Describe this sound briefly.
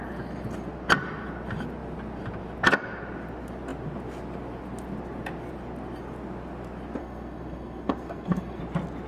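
Metal clinks and knocks of clutch parts and tools being handled as the Yamaha Rhino's secondary (driven) clutch is fitted back on.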